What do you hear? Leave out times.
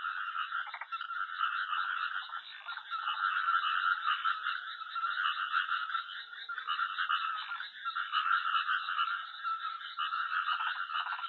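A dense chorus of many frogs calling at once, their rapid pulsing calls overlapping into a continuous din.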